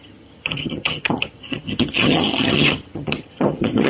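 A picture card being pulled out through the slot of a wooden kamishibai theatre frame. A few knocks, then card scraping and rubbing against the wood, loudest for about a second in the middle.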